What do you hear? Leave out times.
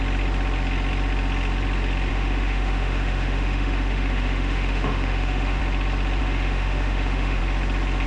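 John Deere 1025R compact tractor's three-cylinder diesel engine running steadily, with no change in speed.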